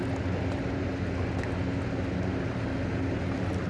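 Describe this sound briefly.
A steady low engine hum carries across the water.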